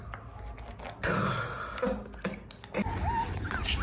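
Young puppy whimpering: a few short, high, squeaky cries that rise and fall in pitch in the last second or so, after a brief noisy rustle.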